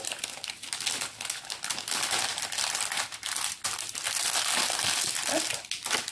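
Packaging of a diamond painting kit crinkling and rustling in irregular crackles as it is opened and handled, with a short rising squeak near the end.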